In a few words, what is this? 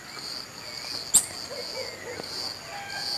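marmoset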